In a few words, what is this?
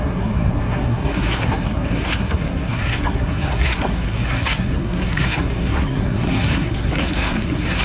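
water splashing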